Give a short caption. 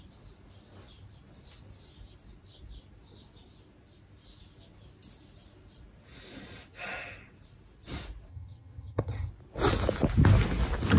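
A quiet room with faint small movements.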